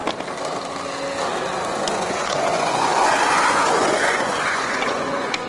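Skateboard wheels rolling over rough pavement, with a rushing sound that swells to its loudest about two and a half to four seconds in. Sharp clacks of the board are scattered through it.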